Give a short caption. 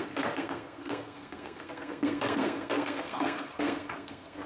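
Scattered plastic knocks, clicks and rubbing of a motorcycle fairing cover being tipped forward and handled, as its headlight wiring connector is worked loose.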